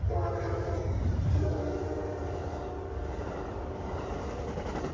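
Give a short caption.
Amtrak passenger train's diesel locomotive horn sounding a chord in repeated long blasts with short breaks, the train passing close at speed.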